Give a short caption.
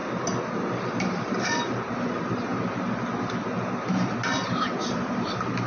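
Steel ladle scraping and clinking against a cooking pot and glass serving bowls as thick basundi is ladled out. There are a few sharp knocks.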